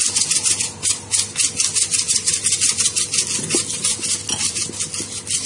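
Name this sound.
spice shaker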